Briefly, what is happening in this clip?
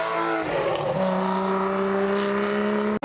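Porsche 911's flat-six accelerating hard.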